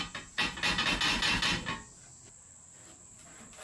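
Plastic bucket seat knocking and rattling against the steel tube frame of a buggy chassis as it is set in place and pressed down: a quick run of knocks over the first two seconds, then quiet room tone.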